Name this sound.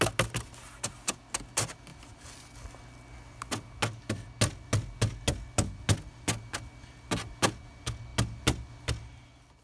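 knocking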